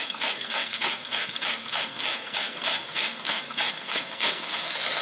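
Fleischmann 135/2 toy live-steam engine running, its cylinder exhausting in rhythmic puffs about three times a second, each with a light clicking clatter. Near the end the puffs give way to a steady hiss of steam.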